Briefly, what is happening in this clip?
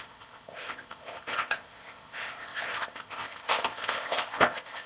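Foil retort pouch crinkling and rustling in the hands as beef fried rice is squeezed out of it into a paperboard tray.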